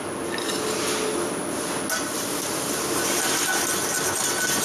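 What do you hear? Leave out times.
Sheet-metal press and stamping die at work: continuous machine noise packed with rapid metallic knocks and clatter.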